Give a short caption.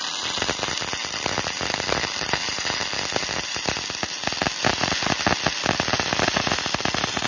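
CO2-shielded MIG welding arc from a Multipro MIG-MAG 250NF with an external wire feeder, crackling steadily.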